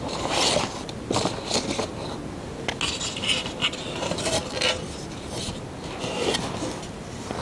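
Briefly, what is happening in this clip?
Clear plastic wrapping crinkling and rustling in irregular bursts as a bagged magazine is handled.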